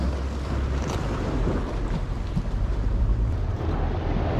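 Sea waves washing against the rocky shore, a steady rushing noise, with wind rumbling on the microphone.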